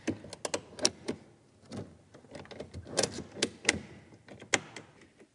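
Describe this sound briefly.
Ratchet tie-down strap being worked tight around a plastic sprayer tank: a long run of sharp clicks.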